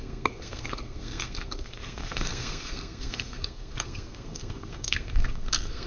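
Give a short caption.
Close-miked biting and chewing of crispy roast pork skin (pernil).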